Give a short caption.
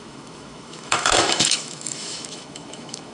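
Keys of a Texas Instruments TI-30X II calculator being pressed, a few light plastic clicks.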